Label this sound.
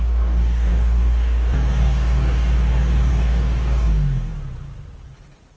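tractor engine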